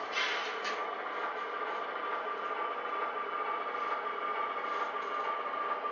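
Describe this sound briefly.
HO scale model diesel locomotive's sound decoder playing steady diesel engine running sound through its small onboard speaker.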